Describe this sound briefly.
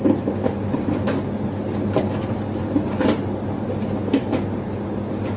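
A steady low mechanical hum runs throughout, with scattered light rustles and small clicks of paper and packaging being handled.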